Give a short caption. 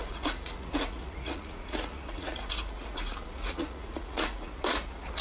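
A person chewing food close to the microphone, with many short wet mouth clicks and smacks.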